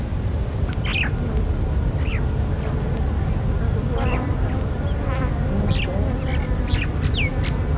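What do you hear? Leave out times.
Open-country ambience: insects buzzing over a steady low rumble, with short bird chirps scattered through it.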